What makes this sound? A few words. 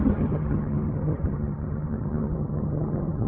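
thunder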